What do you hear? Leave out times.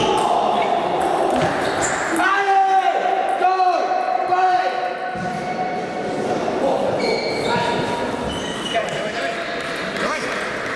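Table tennis balls clicking off rackets and bouncing on the tables, with several rallies going at once, ringing in a large hall over the sound of people talking.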